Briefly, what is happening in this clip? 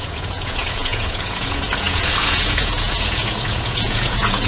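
Batter-coated potato vada deep-frying in a pot of hot oil, a steady bubbling sizzle.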